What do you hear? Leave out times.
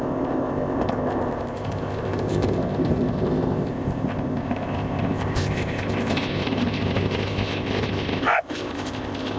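Australian cattle dog whining and yipping inside a car, over the steady rush of an automatic car wash's water spray.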